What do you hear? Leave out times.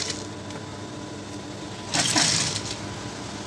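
JACK industrial sewing machine stitching lace trim onto fabric in short runs.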